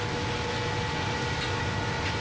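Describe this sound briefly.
Steady drone of a vessel's engine with the rush of water and air, carrying a constant whine in several pitches.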